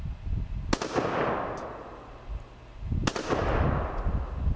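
Two rifle shots from a Russian Tula SKS firing 7.62x39 mm hollow-point rounds, about two and a half seconds apart, each followed by a long fading echo. The rounds fire cleanly with no hang fire or squib load. Wind rumbles on the microphone underneath.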